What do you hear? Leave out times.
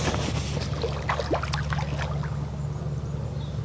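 Hooked common carp splashing at the surface close to the landing net, in short flurries.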